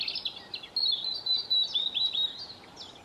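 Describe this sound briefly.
European robin singing.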